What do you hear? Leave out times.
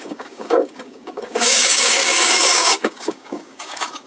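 Cordless drill driving screws through a thin fibreboard sheet into a wooden pallet frame.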